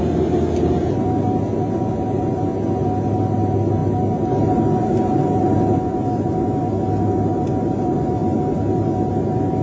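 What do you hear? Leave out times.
Airliner cabin noise on approach with the main landing gear extended: a steady rush of engines and airflow with a steady low drone.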